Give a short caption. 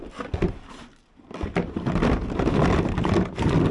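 Hands handling scrap power plugs and loose brass plug pins: a string of knocks, clicks and rattles.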